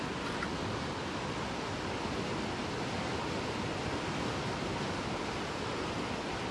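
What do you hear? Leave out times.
Swollen creek in high, fast current, its water rushing steadily in a dense, even wash of noise loud enough to drown out small sounds. A few faint ticks sit under it.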